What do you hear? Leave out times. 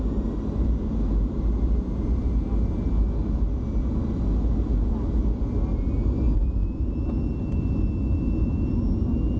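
Boeing 737-500's CFM56 jet engines heard from inside the cabin over the wing.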